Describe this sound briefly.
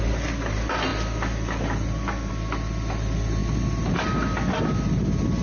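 Kobelco mini excavator running steadily while its grapple loads debris into a dump truck.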